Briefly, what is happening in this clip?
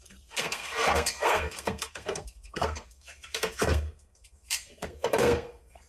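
Small hand tools clicking, scraping and knocking against the alloy body of a Honda CB 250 front brake master cylinder while the piston's circlip is pried out. Metal parts tap in a metal tray.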